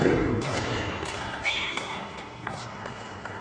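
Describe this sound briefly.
Table tennis rally: a celluloid ball clicking off the players' bats and bouncing on the table in a quick run of hits, each with a short ringing ping.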